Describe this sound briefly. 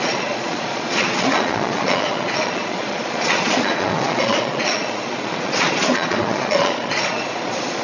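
Metal stamping press line running, fed from a steel coil: a steady mechanical din with frequent sharp clanks and metallic clinks.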